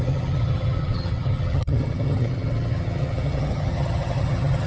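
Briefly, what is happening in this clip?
Diesel engine of heavy farm or earth-moving machinery idling steadily.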